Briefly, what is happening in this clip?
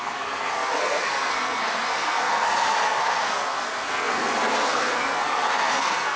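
Road noise of a car driving at freeway speed, heard from inside the cabin.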